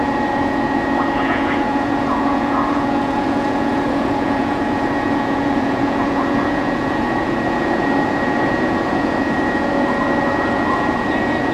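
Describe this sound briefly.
Steady machinery hum from a 225 m ro-ro passenger ferry lying alongside the quay while docking, several steady tones over an even drone.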